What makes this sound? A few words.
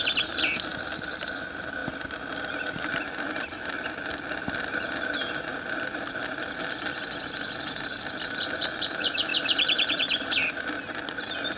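bird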